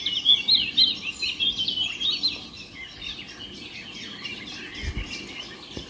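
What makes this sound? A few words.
insect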